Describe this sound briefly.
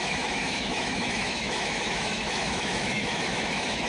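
LHB passenger coaches of an express train rolling past at speed: loud, steady wheel-on-rail noise with rapid clicking of the wheels.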